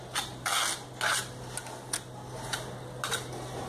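Steel mason's trowel scraping and spreading cement mortar onto a brick: a series of short, irregular scrapes, about seven in four seconds.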